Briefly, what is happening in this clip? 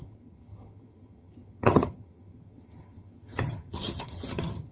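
Crafting handling sounds: about half a dozen short knocks and thuds, spaced irregularly, as small objects such as a foam block and paint pots are set down and moved about.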